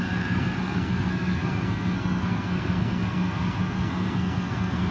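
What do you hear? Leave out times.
A towboat's diesel engines droning steadily as it pushes a tow of barges, a low even hum with a faint higher whine over it.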